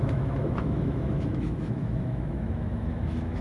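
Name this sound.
engine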